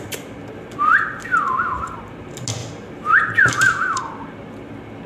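A whistled phrase heard twice, each a quick rise followed by a wavering, falling trill, with scattered light clicks and taps around it.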